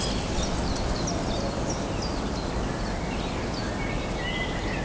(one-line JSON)
{"title": "Radajewo, beaver pond - forest ambience at the pond", "date": "2019-05-05 13:33:00", "description": "Ambience in the forest at a pool of water created by beaver dams placed on a small stream. Very serene place. Lots of different birds chirping as well as frog croak. Rustle of dry rushes on the pond. (roland r-07)", "latitude": "52.51", "longitude": "16.95", "altitude": "62", "timezone": "Europe/Warsaw"}